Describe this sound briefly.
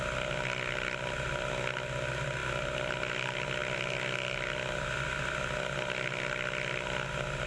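A biplane's piston engine and propeller droning steadily in flight, with wind rushing past.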